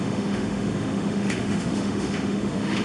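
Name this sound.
vacuum bracket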